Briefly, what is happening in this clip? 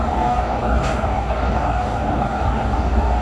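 Sound-equipped HO-scale model diesel locomotives running, a steady diesel engine drone as the train pulls away.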